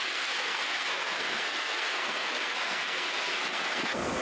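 Steady rushing air of a large pedestal shop fan, with a few faint light knocks. Near the end it switches abruptly to a deeper fan hum.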